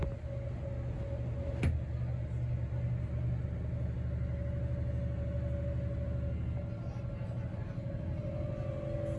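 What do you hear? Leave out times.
Riding aboard a 1990s Sydney city bus under way.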